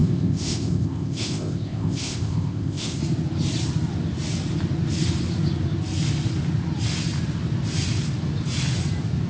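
A broom sweeping bare dirt ground: rhythmic swishing strokes, about two a second, over a steady low hum.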